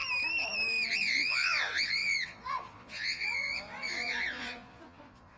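Children shrieking at play: a long high-pitched scream for about two and a half seconds, then a shorter one, giving way to quieter voices near the end.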